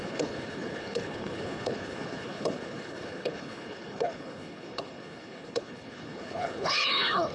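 A cleaver chopping into nipa palm fruit on a wooden log: eight sharp, even chops about every three-quarters of a second. Near the end comes a short cry that falls in pitch, louder than the chops.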